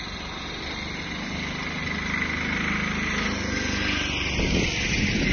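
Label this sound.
vehicle engine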